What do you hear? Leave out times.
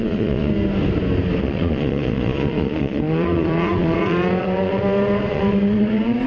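Ski-Doo 600 SDI two-stroke twin snowmobile engine, fitted with a Dynoport pipe and a Barker's Big Core exhaust, running under way on the trail. Its pitch rises and falls again and again as the throttle is opened and eased.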